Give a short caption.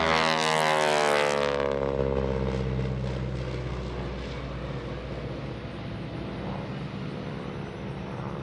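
North American SNJ Texan's Pratt & Whitney R-1340 Wasp radial engine and propeller running at power during an aerobatic display.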